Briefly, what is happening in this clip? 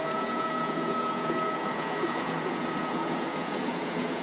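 InterCity 125 High Speed Train's coaches rolling past: a steady rumble of wheels on rail, clicking over the rail joints, with a thin wheel squeal at times.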